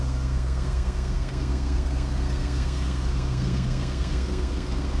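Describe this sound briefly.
Fishing boat's engine running steadily: a low, even hum that does not change.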